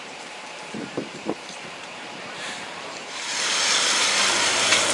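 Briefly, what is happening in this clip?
A few faint knocks over low street ambience.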